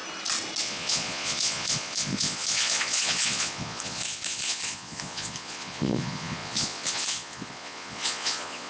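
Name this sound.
airsoft gun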